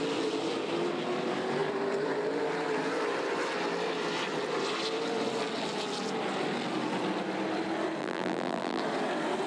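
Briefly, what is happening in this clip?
A field of late model stock cars racing on a paved oval, their V8 engines running hard in a loud, continuous drone whose pitch wavers up and down as the cars go down the straights and through the turns.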